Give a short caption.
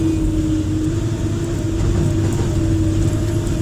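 Komatsu hydraulic excavator's diesel engine and hydraulics running under load, heard from inside the cab: a steady drone with a whine that wavers slightly in pitch as the boom and bucket work.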